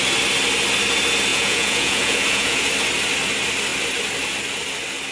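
Countertop blender switched on and running steadily, blending a thick fruit smoothie. Its motor starts abruptly and eases off slightly near the end.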